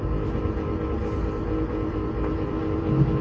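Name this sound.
power antenna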